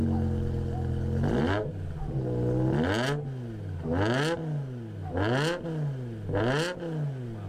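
Straight-piped BMW M5's S85 V10 idling, then blipped five times, each rev rising sharply and dropping back to idle about once a second. The straight pipes make it loud.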